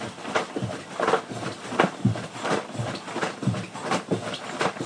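Cotton karate gi swishing and bare feet thumping softly on a hardwood floor during squats with kicks, in a quick, uneven run of short swishes and thuds.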